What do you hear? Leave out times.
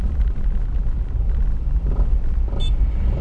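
Steady low road rumble of a car driving along a highway, heard from inside the car's cabin: tyre and engine noise.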